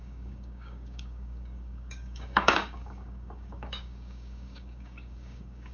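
A fork clinking and scraping against a plate a few times, loudest about two and a half seconds in.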